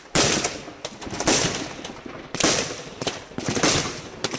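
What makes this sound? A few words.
fireworks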